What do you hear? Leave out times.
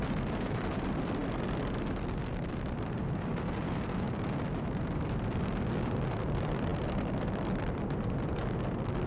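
Delta IV Heavy rocket's three RS-68A engines in flight: a loud, continuous deep roar full of crackle. The high crackle dulls over the stretch as the rocket climbs away.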